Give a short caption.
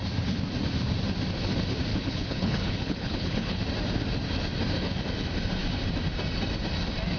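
Freight cars of a slow-moving manifest train rolling past: the steady rumble and clatter of steel wheels on the rails.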